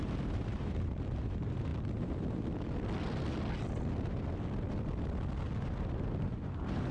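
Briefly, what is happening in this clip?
Loud rushing wind buffeting a helmet-mounted camera microphone, at the open door of a jump plane and on through the exit into freefall.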